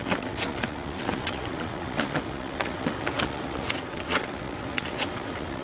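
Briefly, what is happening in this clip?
Steady engine hum from a boat.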